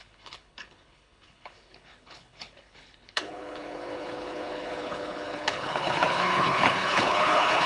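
Electric hand mixer switched on about three seconds in, its beaters running steadily through génoise batter of eggs, flour and cocoa; the motor gets louder about five and a half seconds in. Before it starts, a few light clicks of handling.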